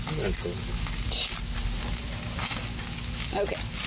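Whitefish skin and fillets sizzling on hot gas grill grates, a steady hiss with a few sharp crackles and clicks scattered through it.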